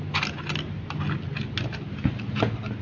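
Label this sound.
soldering tools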